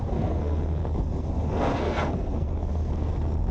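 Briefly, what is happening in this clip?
Wind rushing past the microphone in the open door of a single-engine high-wing plane in flight, over the steady low drone of its engine and propeller.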